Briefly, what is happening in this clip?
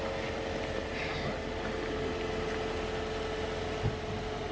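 Car engine idling steadily.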